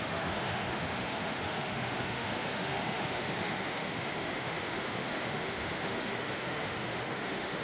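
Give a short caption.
Stream in flood: fast, muddy floodwater rushing and churning into white water, a steady, unbroken rushing noise.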